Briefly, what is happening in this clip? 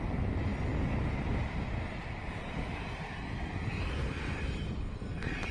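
ONCF electric locomotive E-1412 and its passenger coaches passing close by, the wheels running loudly over the rails with a steady high whine.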